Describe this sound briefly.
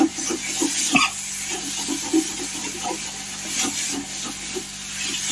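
Metal spatula scraping and stirring masala in a hot kadai, in quick repeated strokes.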